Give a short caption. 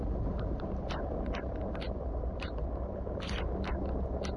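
Wind rumbling on the microphone.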